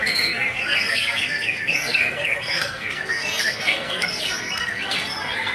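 Several caged songbirds singing at once: a dense, overlapping run of quick whistles, trills and chirps.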